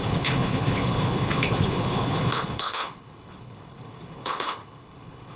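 Small hammer tapping a screwdriver used as an impact driver, to break loose a glue-clogged screw in a Kodak Retina II camera body: three sharp metallic clinks about two and a half seconds in, then two more about a second and a half later. The screw is stuck fast with old glue.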